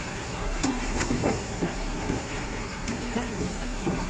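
Chicken and potatoes sizzling in oil in a metal kadai while a spatula stirs them, with a few sharp clicks of the spatula against the pan.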